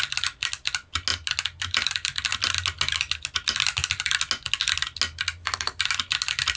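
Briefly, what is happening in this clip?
Continuous fast typing on a mechanical keyboard fitted with stock Kiwi switches, a TOFU60 aluminium case with a brass plate and foam inside, and GMK Delta keycaps.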